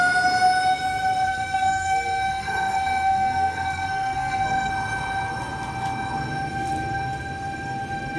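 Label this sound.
siren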